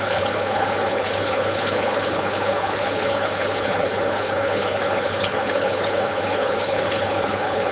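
Kitchen hot-water tap left running into the sink until the water runs hot: a steady rush of water with a constant tone in it.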